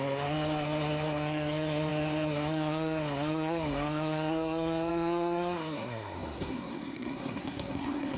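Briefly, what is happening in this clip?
Stihl MS 462 chainsaw with a 25-inch bar running at high revs, its chain cutting down through a dry Manchurian walnut log.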